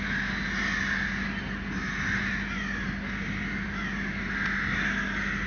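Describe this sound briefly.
Birds singing and calling in the trees, with crows cawing.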